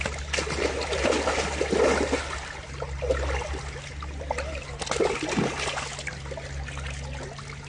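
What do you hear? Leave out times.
Water splashing as a large fish thrashes in shallow muddy water and is grabbed by hand.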